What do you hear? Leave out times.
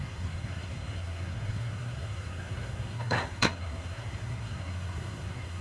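Plastic turner knocking and scraping against a nonstick frying pan as fried tofu cubes and green onions are tossed in sauce.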